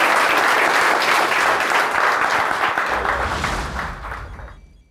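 Audience applauding, fading out near the end as a low whoosh comes in.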